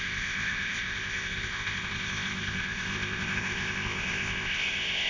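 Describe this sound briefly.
Kioti CK3510 compact tractor's three-cylinder diesel engine running steadily as the tractor works its front loader and snow pusher.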